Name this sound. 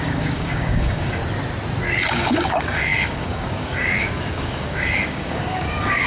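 duck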